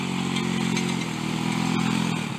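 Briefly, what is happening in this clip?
Small ATV engine running under throttle while towing a sled over grass.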